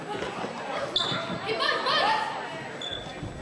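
A basketball bouncing on a gym's wooden floor during a youth game, with players and spectators shouting in the echoing hall. Two short high squeaks come through, one about a second in and a shorter one near the end.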